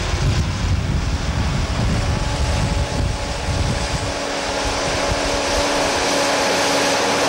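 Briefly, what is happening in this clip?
Liebherr R962 hydraulic excavator's diesel engine running under load as the machine swings and digs.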